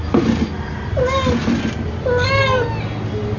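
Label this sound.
cat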